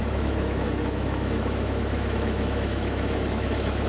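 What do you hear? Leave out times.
Bobcat 773 skid-steer loader's diesel engine running steadily as the loader is driven, its engine note shifting a little with speed.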